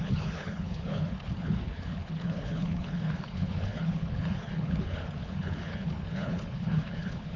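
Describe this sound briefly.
Steady low rumble of a road bike riding slowly uphill on tarmac, with tyre and road noise carried through to a bike-mounted camera.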